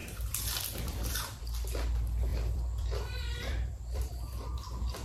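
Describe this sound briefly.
A cat meowing a few times.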